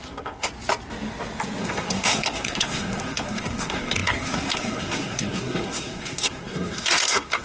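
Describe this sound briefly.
Irregular metal clinks, taps and scraping as a clutch pressure plate is handled and seated over the friction disc against the flywheel.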